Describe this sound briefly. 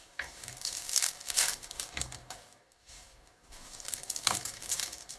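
Foil wrappers of 2023/24 Bowman University Chrome basketball hobby packs being torn open and crinkled by hand, in short irregular crackling bursts.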